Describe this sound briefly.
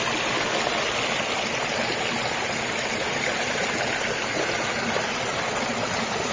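Shallow rocky stream running over stones and boulders: a steady rush of water.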